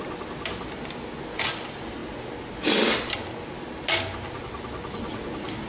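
Hand tool working on a small brushless outrunner motor clamped in an alloy pliers wrench: a few light metal clicks and taps, and one short, louder rasp about halfway through, followed by a sharper click.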